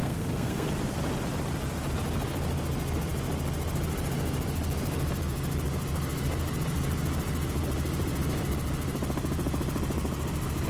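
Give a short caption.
Helicopter in flight heard from inside the cabin: a steady, loud low drone of rotor and engine with rushing air over it, unchanging throughout.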